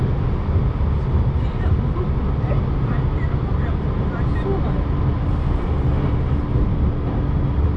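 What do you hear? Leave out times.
Steady running rumble of an electric train heard from inside the carriage, wheels rolling on the rails at speed.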